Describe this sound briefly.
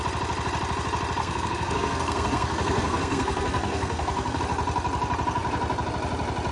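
VST Shakti 130 DI power tiller's single-cylinder diesel engine running steadily.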